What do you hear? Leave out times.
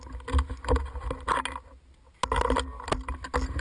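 Paintball markers firing rapid strings of shots.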